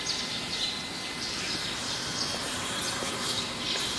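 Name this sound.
workshop noise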